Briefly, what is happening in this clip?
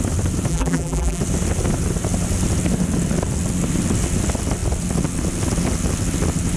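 Blériot XI-2 monoplane's engine and propeller running steadily through the lift-off and climb, a constant low drone with rushing wind noise over the microphone.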